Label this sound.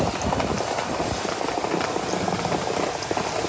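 skateboard wheels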